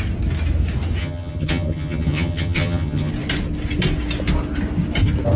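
Dogs' claws clicking and scrabbling on a tile floor in quick irregular ticks as they tussle. Near the end a steady hum comes in.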